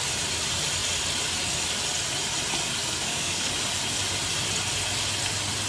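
Steady hiss over a constant low hum, with no distinct knocks or splashes.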